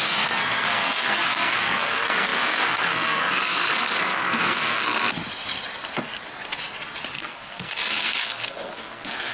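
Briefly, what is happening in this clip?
A car snow brush sweeping snow off a windshield and roof, a continuous brushing and scraping.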